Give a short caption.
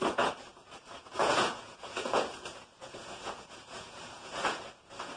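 Plastic bubble wrap being pulled apart and unwrapped by hand: irregular crinkling and rustling.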